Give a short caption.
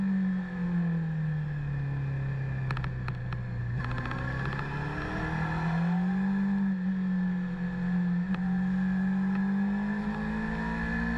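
Honda CBR600RR's inline-four engine pulling the bike uphill through bends, its pitch rising and falling with the throttle.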